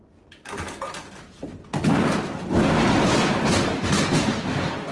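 Loud clattering crash of a stack of metal boxes and a small folding table being knocked over, with a sharp impact about one and a half seconds in and clattering that goes on for a few seconds.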